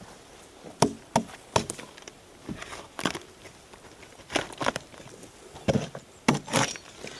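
Bark being pried and broken off a spruce trunk: a series of about ten irregular sharp cracks and snaps, some coming in quick pairs.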